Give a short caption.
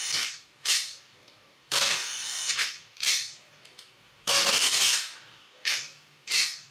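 WE Glock 19 gas-blowback airsoft pistol firing about a dozen shots at uneven spacing.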